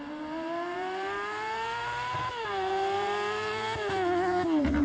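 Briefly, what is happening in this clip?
Honda CBR250RR (MC22) 249 cc inline-four with an XOXO aftermarket exhaust, accelerating hard toward the listener and getting steadily louder.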